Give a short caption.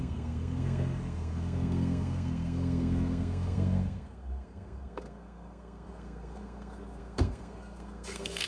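McLaren 570S twin-turbo V8 idling steadily at the exhaust just after being started.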